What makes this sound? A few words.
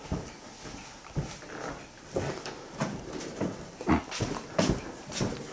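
footsteps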